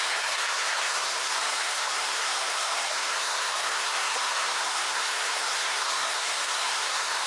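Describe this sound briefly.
Creek water trickling steadily through the rocks of a small dam, with a few faint short bird calls now and then.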